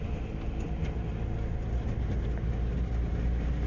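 Auto-rickshaw's engine running steadily as it drives along, heard from inside the open cab, a constant low drone with road noise.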